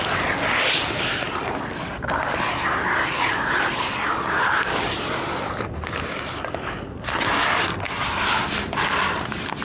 Calle Beatas, Malaga, Andalucia, Spain - Interaccion Plancha de metal WLD2016
Interaccion en el espacio público por el Grupo de Activacion Sonora en el dia mundial de la escucha WLD2016